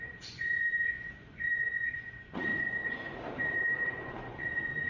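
Door-closing warning signal of a Škoda Varsovia metro train: a high beep repeating about once a second. Partway through a rush of noise starts, and near the end the doors shut with a thud.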